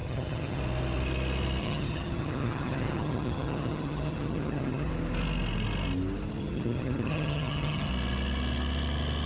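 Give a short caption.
Fendt 930 Vario TMS tractor's six-cylinder diesel working steadily at load while pulling a silage trailer, with a high turbo whistle over the engine note.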